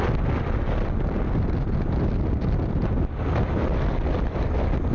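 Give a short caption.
Heavy wind buffeting the camera's microphone on a moving motorcycle, a loud, dense rumble that drowns out any engine sound.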